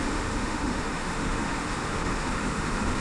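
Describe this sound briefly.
Riding noise from a Kawasaki KLR dual-sport motorcycle at road speed: the engine running steadily under heavy wind rush on the camera microphone.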